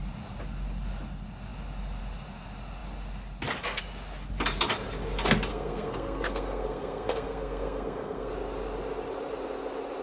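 A door being unlatched and opened: a cluster of sharp clicks and knocks from about three and a half to six and a half seconds in, over a steady low rumble. A steady low hum sets in after the first knocks.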